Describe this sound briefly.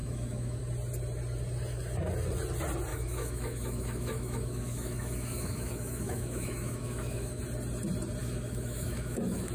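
A steady low machine hum, with a few scattered short knocks as stainless steel kitchen surfaces are wiped down with a cloth.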